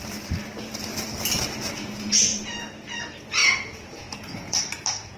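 Parrot wings flapping at the start, then short parrot calls, a few squawking, whistle-like notes about two and a half and three and a half seconds in, and two sharp clicks near the end.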